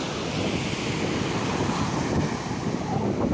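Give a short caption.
Ocean surf washing onto a sandy beach, mixed with wind buffeting the microphone, growing gradually louder.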